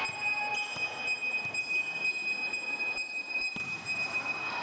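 Several shrill, steady high-pitched tones from spectators' noisemakers, held over the noise of the crowd in the hall and cutting off nearly four seconds in.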